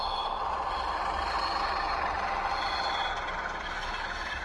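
H0-scale model of a CFR 060-DA diesel-electric locomotive with a sound decoder playing its diesel engine running steadily.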